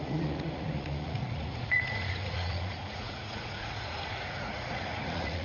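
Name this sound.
RC car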